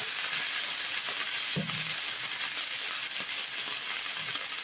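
Fish fillets sizzling steadily in hot oil in a frying pan, with a fine crackle of spitting fat.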